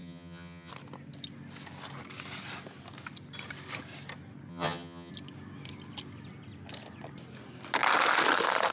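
Stiff palmyra leaves being folded and handled, with light crackles and small clicks. About seven and a half seconds in, a loud rattling rush for about a second as a heap of cooked snails in their shells is tipped from a pot onto a palmyra leaf.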